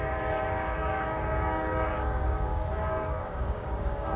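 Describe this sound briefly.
Norfolk Southern freight locomotive's air horn sounding a multi-note chord in long held blasts.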